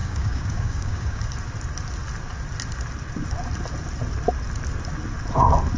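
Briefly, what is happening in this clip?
Underwater ambience heard through a diving camera's housing.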